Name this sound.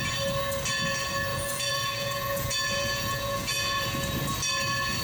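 locomotive bell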